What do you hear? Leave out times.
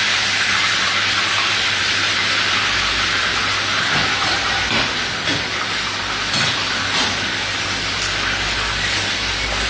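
Hot oil sizzling in a frying pan on the stove, a steady hiss.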